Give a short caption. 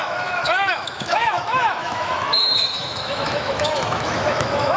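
Live indoor basketball gym sound: many spectators and players talking and shouting, echoing in a large hall, with a basketball bouncing on the hardwood court.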